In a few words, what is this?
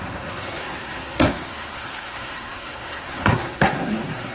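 rain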